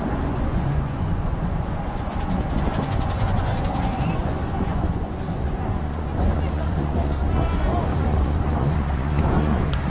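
Busy city street: chatter of a pedestrian crowd mixed with traffic noise. A steady low engine hum grows stronger about five and a half seconds in.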